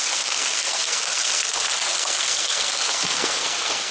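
Water dripping from a mine tunnel's roof: a dense, rain-like patter of drops over a steady hiss of running water.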